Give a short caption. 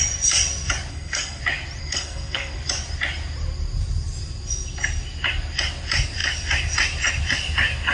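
A run of short, quick clicks.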